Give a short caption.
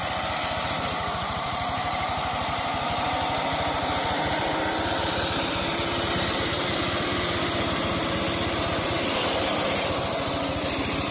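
Single-cylinder diesel engine of a two-wheel hand tractor converted into a mower, running steadily under load while its cutter chops through undergrowth and brush.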